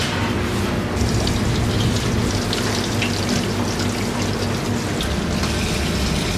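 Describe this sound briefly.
Steady rushing kitchen noise with a low hum, broken by a few sharp metal clanks of pizza pans and tongs being handled.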